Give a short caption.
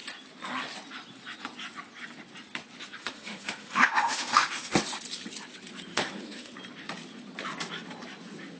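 Lakeland terrier barking now and then in short bursts while playing with a ball on block paving, amid many small knocks and scuffs of the ball and its claws on the paving.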